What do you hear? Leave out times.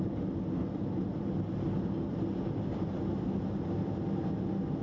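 Steady engine and road noise of a moving car heard from inside the cabin.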